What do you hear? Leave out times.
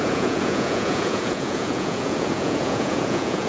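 Muddy floodwater rushing and churning over the rocks of a mountain streambed that was dry before a thunderstorm: a flash flood, a steady rush of water without pause.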